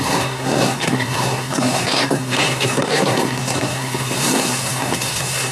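Scattered light knocks and rustles as a black cow rubs its head against a John Deere Gator's cargo bed, rocking the vehicle, with a faint steady low hum underneath.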